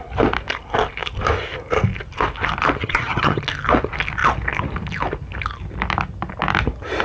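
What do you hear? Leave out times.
Close-up chewing of sukro, crunchy flour-coated peanuts, eaten by hand: a steady run of sharp, irregular crunches from the mouth.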